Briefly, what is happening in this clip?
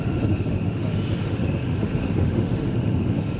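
Electric motors and propellers of an eLazair ultralight floatplane in flight.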